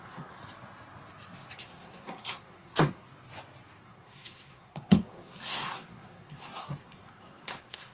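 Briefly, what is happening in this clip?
Hard plastic battery packs and a tool-battery charger being handled and set down into a foam holder on a board: irregular clicks and knocks, with rubbing and scraping between them.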